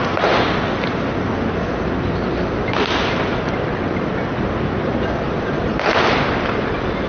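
Sharp cracks of a baseball bat striking pitched balls in batting practice, echoing around the stadium: one at the start and another half a second later, then single cracks about two and a half and about five and a half seconds in, over steady background noise.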